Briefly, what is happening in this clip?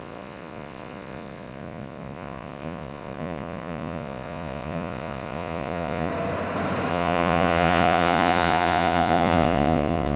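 B6 Armadillo armored bus driving over dusty dirt ground toward and past the listener.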